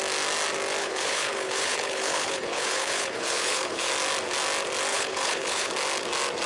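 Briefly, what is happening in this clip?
Pickup truck engine held at high revs during a burnout, with the spinning rear tyres adding a hiss of noise over it. The engine pitch wavers throughout.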